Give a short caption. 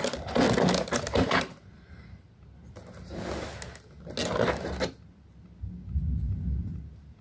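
Plastic massage-gun attachment heads being pulled out of the foam insert of their box and handled, in several bursts of rustling and scraping.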